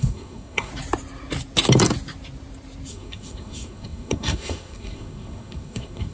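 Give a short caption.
Wood-mounted rubber stamp pressed down onto paper on a tabletop.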